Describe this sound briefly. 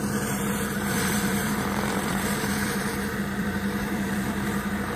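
Pressure washer engine running steadily, with the hiss of water from a spinning surface cleaner sweeping a concrete walkway.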